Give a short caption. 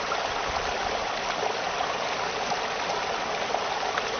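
Running water at a hot spring.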